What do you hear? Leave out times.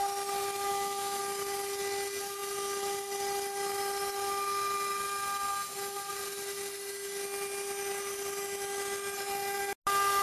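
CNC router spindle whining at a steady high pitch over a hiss as its small bit cuts a fretwork pattern through a sheet.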